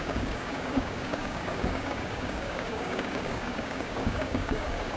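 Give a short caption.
Steady rain falling on a window, with scattered drop ticks and a low murmur of indistinct background chatter.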